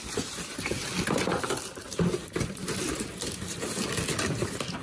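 Rustling and irregular clicks and knocks of cardboard and plastic packaging as a toy remote-control monster truck is pulled out of its box, busiest a little over a second in.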